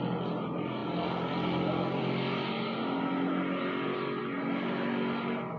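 A motor running with a continuous drone, its tones shifting a little in pitch.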